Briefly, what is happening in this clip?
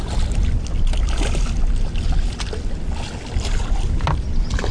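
Wind rumbling on the microphone and water sloshing beside the boat hull as a hooked smallmouth bass splashes at the surface.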